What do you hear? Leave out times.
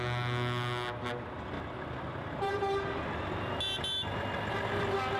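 Truck air horns sounding as the trucks pass.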